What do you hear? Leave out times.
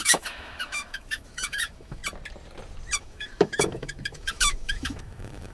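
Dog chewing a squeaky tennis-ball toy: repeated short, high squeaks coming at irregular intervals.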